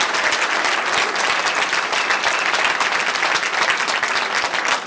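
A large audience applauding steadily, many hands clapping at once, welcoming a speaker who has just been introduced.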